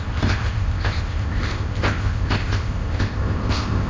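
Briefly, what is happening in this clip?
Pakistan Railways passenger coaches passing close by, the wheels clicking in quick succession over the rail joints over a heavy low rumble.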